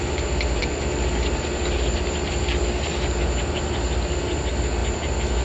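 Steady outdoor background of insects chirping over a low rumble.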